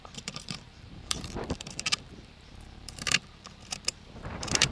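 Metal clinks and rattles of mounting bolts and washers being handled and pushed through solar-panel bracket holes into a van's fibreglass high-top roof: scattered sharp clicks, with a denser cluster near the end.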